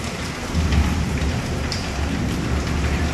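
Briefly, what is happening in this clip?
Heavy rain pouring down steadily.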